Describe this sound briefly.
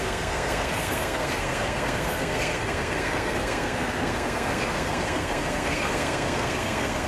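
Double-stack intermodal container cars of a long freight train rolling past. The steel wheels on the rails make a steady, unbroken rumble and clickety-clack, with faint short squeaks here and there.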